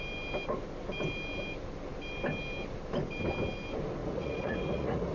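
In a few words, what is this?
reversing alarm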